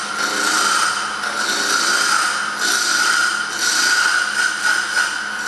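Wood lathe running with a steady high whine while a turning tool cuts a small offcut, thought to be kingwood, in repeated scraping passes about once a second.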